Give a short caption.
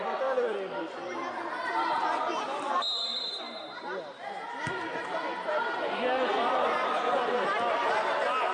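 Many voices of young players and spectators calling and chattering at once in an indoor sports hall.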